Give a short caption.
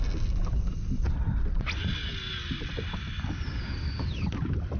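Wind and water noise around a small fishing boat.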